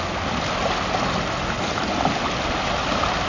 Italia, Palermo [hatoriyumi] - Mare su Piattaforma
Mare su Piattaforma, suoni di gabbiani e barche